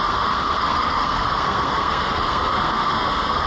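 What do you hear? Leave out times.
A steady, even rushing hiss with no swells, knocks or other distinct events.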